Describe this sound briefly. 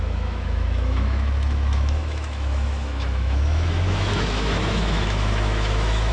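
A dump truck's backup alarm beeps steadily as the truck reverses over its engine.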